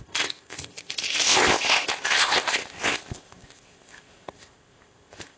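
The foil wrapper of a Fleer Ultra hockey card pack is torn open and crinkled, a dense crackling lasting about two seconds from about half a second in. A few light taps of cards being handled follow.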